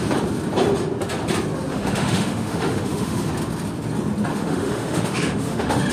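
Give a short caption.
A container freight train's loaded flat wagons rolling past with a steady rumble, their wheels clicking irregularly over the rail joints.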